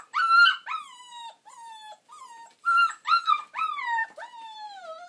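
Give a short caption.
Puppies whining and whimpering in high-pitched cries that mostly slide downward in pitch.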